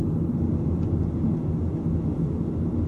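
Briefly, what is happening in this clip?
Steady low rumble of a car's road and engine noise heard from inside the moving car.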